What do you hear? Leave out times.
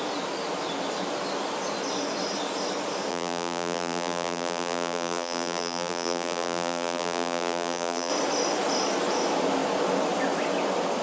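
Forest ambience.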